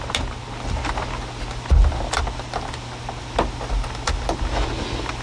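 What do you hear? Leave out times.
Plastic clicks, taps and knocks of a Toyota FJ Cruiser's dome light housing and lens being handled and pressed back into the headliner.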